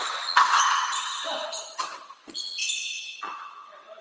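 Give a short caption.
Frontenis rally: the rubber ball smacking off rackets and the frontón wall and bouncing on the court. The sharp, echoing hits come in three quick flurries.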